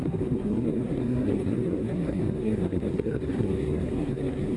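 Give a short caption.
A sportfishing boat running at speed: a steady, loud rush of wind buffeting the microphone over the drone of the engine and the hull through the water.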